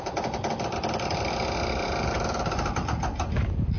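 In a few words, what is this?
gangway ramp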